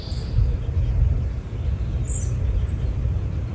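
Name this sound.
outdoor ambience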